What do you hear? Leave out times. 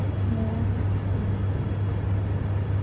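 A steady low hum with faint room noise.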